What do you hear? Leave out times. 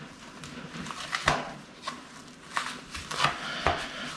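Adhesive surgical dressing and gauze being peeled off skin.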